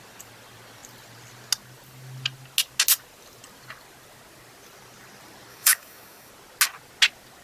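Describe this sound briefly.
Scattered light clicks and taps of a loose touch-screen glass panel being handled over the tablet: about eight short sharp ticks.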